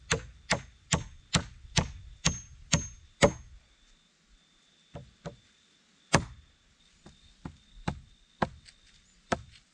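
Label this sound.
hatchet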